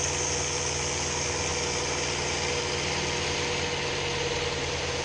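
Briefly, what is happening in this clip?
Hawker Sea Fury T20's Bristol Centaurus radial engine running steadily in flight, heard from inside the cockpit.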